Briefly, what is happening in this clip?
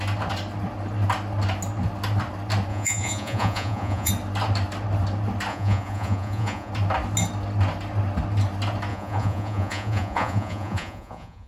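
Miele WS 5405 front-loading washing machine in its wash phase: the drum motor hums as the drum tumbles the load, with frequent clicks and clinks of the wet laundry and trainers knocking in the drum.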